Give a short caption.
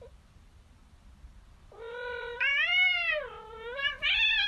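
A kitten meowing: a few faint short mews.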